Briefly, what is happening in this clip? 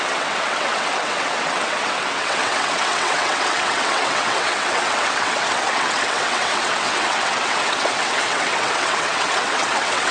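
A rocky mountain stream pouring over small cascades.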